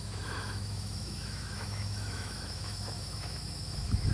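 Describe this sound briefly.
Steady high-pitched drone of insects.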